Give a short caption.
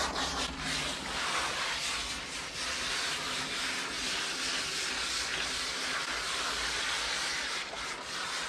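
Water hissing steadily from a hand-held hose spray nozzle onto a large dog's soapy coat and the tiled shower floor.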